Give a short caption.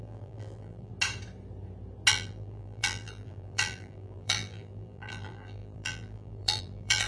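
A metal spoon clinking and tapping against a ceramic dish and plate as food is spooned out.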